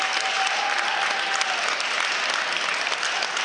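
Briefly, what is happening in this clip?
Crowd applauding steadily, a dense even patter of many hands clapping, with a few faint held high notes over it.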